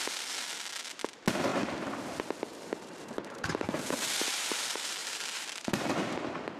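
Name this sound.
fireworks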